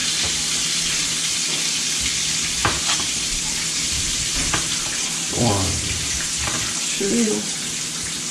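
Steady hiss of bluefish chunks frying in hot oil, with a few light knife taps on a plastic cutting board as a tomato is sliced.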